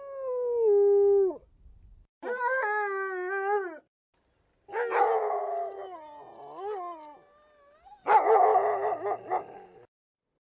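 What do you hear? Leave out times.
Dogs howling. First come a few separate single howls with short silences between them, the first sliding down in pitch.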